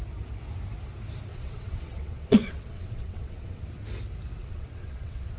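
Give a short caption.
Forest ambience: insects keep up a continuous high thin drone over a steady low rumble.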